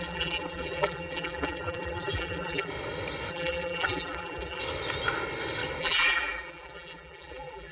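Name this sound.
ambience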